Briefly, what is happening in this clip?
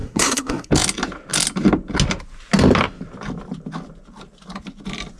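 Steel pry bar prying an old toilet flange loose from a wooden subfloor: irregular knocks, clanks and scrapes.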